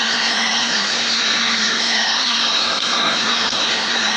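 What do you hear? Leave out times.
Hand-held hair dryer drying a corgi's coat.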